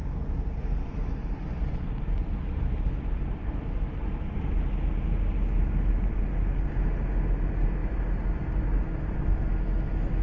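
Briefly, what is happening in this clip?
Steady running noise of a vehicle on a highway: a continuous low rumble of engine and tyres with a faint steady hum.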